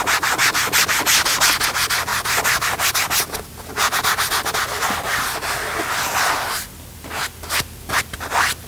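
Yellow foam applicator pad scrubbing dead bug splatter off a truck's black plastic mirror housing in fast back-and-forth strokes, with a short pause about three and a half seconds in and a few slower, separate strokes near the end.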